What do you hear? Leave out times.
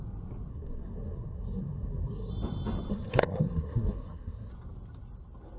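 Dashcam audio with a steady low road and engine rumble.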